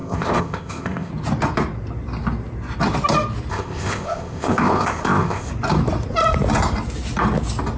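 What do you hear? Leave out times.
Thin metal tubes and plastic connectors of a fabric closet frame knocking and clicking irregularly as a shelf level is pushed onto the level below, with a few short squeaks of tube sliding into plastic.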